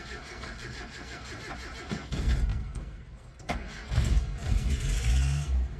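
A 40-year-old Mitsubishi-built Ram 50 mini truck's carbureted four-cylinder engine is cranked over on the starter for about two and a half seconds. It catches, stumbles, catches again and revs up before settling. This is a cold start with the choke not working.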